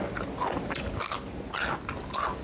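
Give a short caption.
Crisp crunching bites and chewing of raw fresh vegetables and green mango, a string of sharp, irregular crunches.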